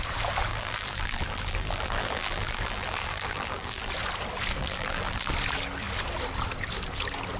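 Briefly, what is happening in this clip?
Small waves lapping and splashing at the water's edge of a sandy marsh shore, with wind rumbling on the microphone.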